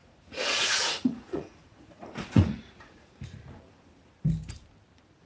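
Handling noise from a phone or camera being carried against clothing: a brief rustle of fabric on the microphone about half a second in, then a few soft knocks and bumps.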